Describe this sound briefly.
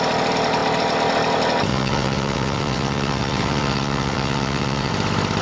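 Classic Victa two-stroke lawn mower engine running steadily.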